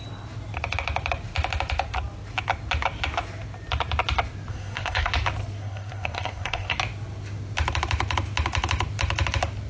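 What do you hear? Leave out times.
Tester 68 custom mechanical keyboard being typed on, its lubed Porcelain Blue switches and Geekark BOW keycaps clacking in fast runs with short pauses, in a case dampened with case foam, PE foam and a tape mod.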